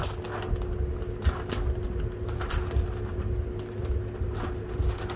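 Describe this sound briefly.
A steady hum with scattered light clicks and taps.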